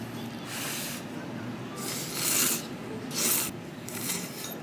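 Ramen noodles being slurped: about five short, hissing slurps a second or so apart.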